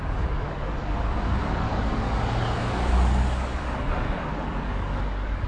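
A car driving past on the street, its engine and tyre noise swelling to loudest about two and a half seconds in, then fading, over steady background traffic.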